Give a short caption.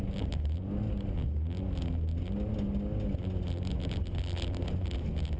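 VW Golf GTI rally car's engine, heard from inside the car, revving up and down with throttle and gear changes.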